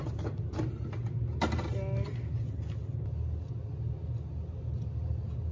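Inkjet printer printing a page on B5 loose-leaf paper. It makes a run of clicks and knocks from the paper feed, with a sharp click just under two seconds in, then a brief whine from the mechanism over a steady low hum.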